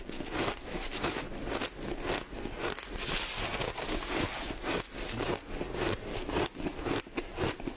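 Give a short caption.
Frozen shaved ice being crunched and chewed, a loud, unbroken run of crisp crunches.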